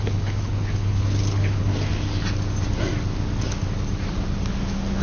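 Dogs moving about, their claws clicking and tapping, with a short whine near the end, over a steady low hum that shifts up in pitch a little over halfway through.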